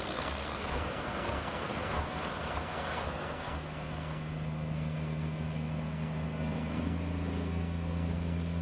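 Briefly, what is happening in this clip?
Semi truck diesel engines running.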